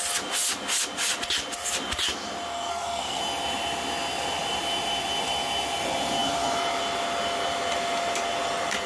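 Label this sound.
vacuum cleaner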